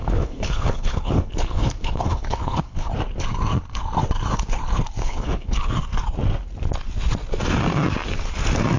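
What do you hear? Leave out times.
Close-up biting and chewing of freezer frost: dense, crackly crunching that goes on steadily.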